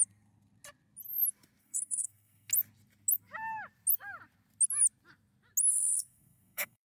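Baby squirrel monkeys giving a scattered string of short, very high-pitched chirps, with a few lower, arching calls about three and a half seconds in.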